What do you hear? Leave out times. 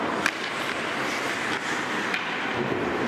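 Ice hockey skate blades scraping and carving on the ice, with sharp clacks from sticks and puck now and then.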